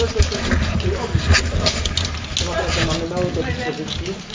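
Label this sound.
carabiners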